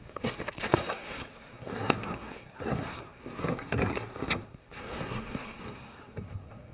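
Rummaging in a car's plastic roof cargo box: bags and gear rustling and shifting, with many small clicks and knocks against the box's shell.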